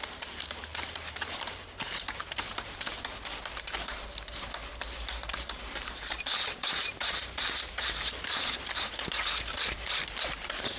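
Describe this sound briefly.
Keyless chuck and metal parts of a DeWalt DCD796 brushless drill being handled and turned by hand while the chuck is threaded back onto the spindle.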